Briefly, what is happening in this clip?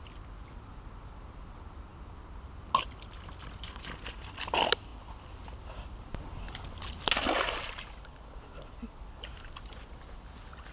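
French Bulldog wading and pawing in a shallow rainwater puddle on grass: water sloshing and splattering in irregular small splashes.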